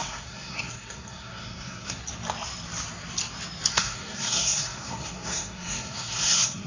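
Small clicks and smacks of a baby macaque eating a piece of fruit, followed by a few brief rustling scuffles as it moves about on the mossy stone.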